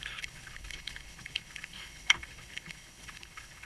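Distant players' calls and shouts across an outdoor football pitch over a low steady rumble, with one sharp knock about two seconds in, a football being kicked.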